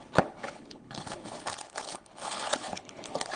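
Cardboard trading-card blaster box being torn open and its packs handled: irregular crinkling, tearing and rustling of cardboard and wrappers, with a sharp snap about half a second in.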